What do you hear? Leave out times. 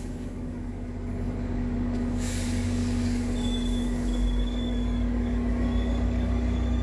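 New Jersey Transit push-pull commuter train pulling in, cab car first, its coaches rolling past close by with wheel rumble and several short bursts of hissing.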